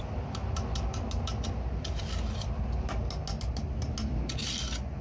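Steel bricklaying trowel tapping and scraping on hollow ceramic bricks and mortar as a brick is set into the wall: a quick run of sharp clicks and taps, over a steady low rumble.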